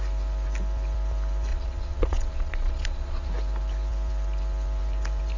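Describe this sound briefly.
Loud steady electrical hum with a row of overtones, over scattered soft clicks and taps from a spoon and mouth while eating cake.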